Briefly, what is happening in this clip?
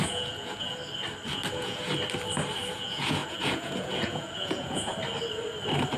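Scissors and a pen point scraping and snipping at packing tape on a cardboard parcel: faint, irregular clicks, rubs and scratches.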